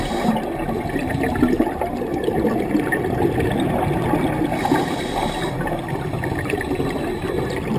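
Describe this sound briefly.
Scuba diver breathing through a regulator underwater.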